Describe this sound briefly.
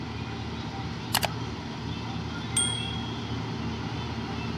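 Combine harvester running steadily with a low drone.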